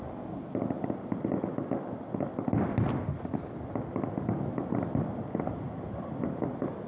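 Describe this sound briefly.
Fireworks going off in a dense, continual crackle of many bangs and pops overlapping.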